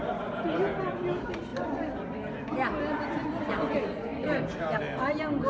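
Indistinct chatter of many people talking at once in a large room, with overlapping conversations and no single voice standing out.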